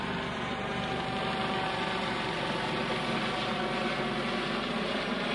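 Boat's outboard motor running steadily, a continuous engine hum over rushing noise.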